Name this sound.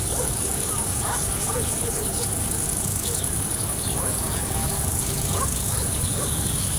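insects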